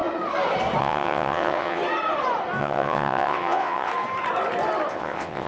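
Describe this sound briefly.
A basketball bouncing on a hardwood gym floor during play, with many clicks and knocks, under steady crowd voices and shouts.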